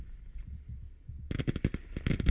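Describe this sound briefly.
Fireworks display firing.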